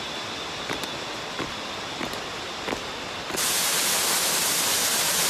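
A few faint clicks over quiet outdoor air. Then, about two-thirds of the way through, there is an abrupt switch to the loud, steady rush of a small waterfall pouring down rock into a pool.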